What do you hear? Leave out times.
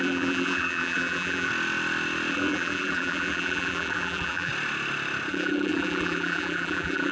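Dirt bike engine running under way on a rough dirt trail.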